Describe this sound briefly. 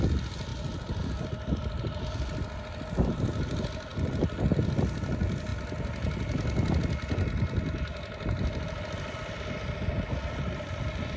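Two-wheel walking tractor's single-cylinder diesel engine chugging steadily under heavy load as it pulls a loaded rice trailer through deep mud.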